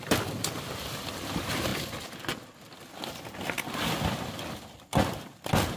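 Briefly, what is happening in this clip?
Hand building work with wood and bamboo: irregular sharp knocks and thuds, some very loud, between stretches of rough scraping noise.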